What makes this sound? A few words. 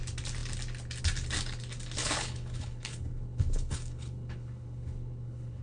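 card pack wrapper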